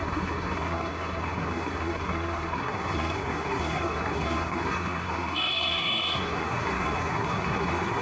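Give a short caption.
Sonalika Tiger diesel tractor engine idling steadily.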